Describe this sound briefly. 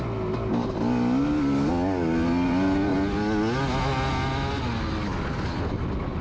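Dirt bike engine revving hard and falling back again and again as it is ridden round a motocross track, heard from on the bike.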